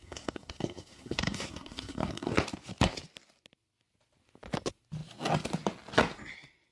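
A stapled cardboard shipping box being pulled open by hand: scraping, crinkling and tearing of the flaps in two spells, with a pause of about a second and a half between them.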